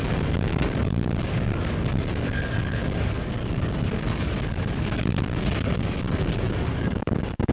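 Freight cars rolling past close by: a steady heavy rumble and clatter of steel wheels on the rails, with a brief faint squeal about two and a half seconds in.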